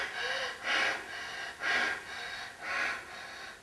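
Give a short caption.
A woman panting hard and out of breath after fighting.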